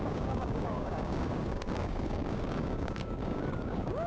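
Heavy wind buffeting on the microphone of a motorcycle ridden at speed, with the KTM RC 200's engine running underneath. Two short clicks sound near the middle and toward the end.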